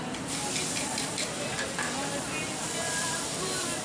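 Food sizzling and frying in a large steaming wok, growing louder about half a second in, with a metal ladle clinking and scraping against the pan several times. Market voices murmur underneath.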